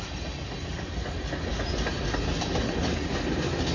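Norfolk Southern freight train's tank cars and boxcars rolling past: a steady, loud rumble of steel wheels on rail, with scattered clicks as the wheels cross rail joints.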